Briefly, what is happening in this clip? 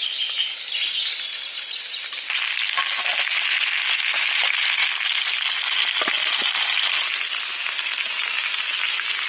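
Chicken pieces frying in oil in a pan over campfire coals, a steady sizzle full of small crackles and pops.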